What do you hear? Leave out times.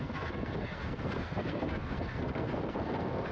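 Diesel freight locomotive's engine running in a steady drone as the train rolls along the track.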